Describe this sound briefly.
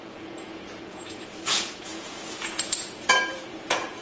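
Steel tubing and parts of a welded steel hoist frame knocked and set against one another: scattered metal clanks and clinks.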